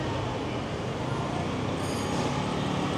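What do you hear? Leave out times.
Motorbike engine running steadily during a ride, mixed with road and surrounding traffic noise.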